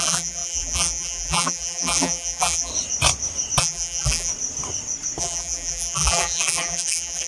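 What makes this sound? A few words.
scissors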